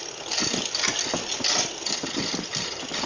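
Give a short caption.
Metal roll-up door of a storage unit being rolled open.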